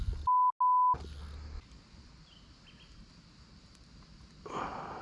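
Censor bleep: a steady, pure high beep about half a second long, broken once in the middle, with all other sound muted while it plays. Low outdoor background noise around it, and a short, louder noise near the end.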